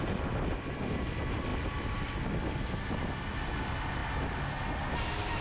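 Tomos A3 moped's small two-stroke engine running steadily while riding, mixed with heavy wind noise on the microphone. The hiss turns abruptly brighter about four and a half seconds in.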